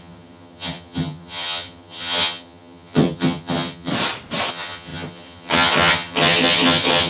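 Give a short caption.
Scattered handling noises.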